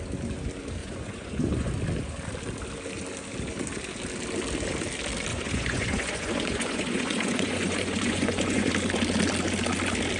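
Water from a fountain spout pouring and splashing into the fountain's basin, faint at first and growing louder from about halfway through.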